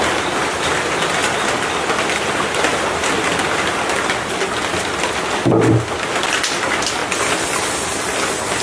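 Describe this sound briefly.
Aerosol spray-paint cans hissing steadily as machine parts are sprayed.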